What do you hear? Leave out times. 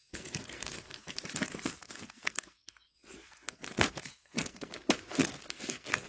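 Black plastic courier mailer bag crinkling and tearing as it is cut open with scissors and pulled apart, a run of sharp crackles broken by a few short pauses.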